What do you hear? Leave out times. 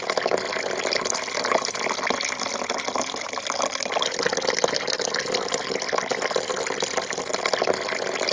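A thin stream of coffee pouring steadily into a porcelain cup, splashing into the coffee already in it: an even, unbroken trickling splash.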